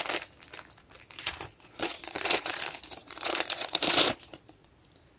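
Thin clear plastic bag crinkling as it is handled and pulled open, in several bursts over about four seconds, then stopping.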